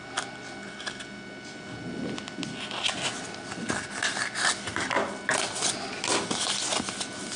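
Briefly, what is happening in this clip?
Kinder Surprise egg's foil wrapper crinkling and tearing as it is peeled, with many small clicks.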